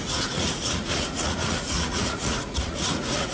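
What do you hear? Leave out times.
Wooden rolling pin rolled back and forth over floured puff pastry dough on a wooden board, a steady, evenly repeated rubbing as the laminated dough is rolled out between folds.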